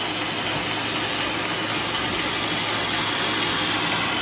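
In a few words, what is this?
band saw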